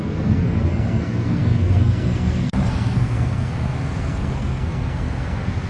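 Road traffic on a busy city avenue: a steady rumble of car engines and tyres, broken by a brief cut about two and a half seconds in.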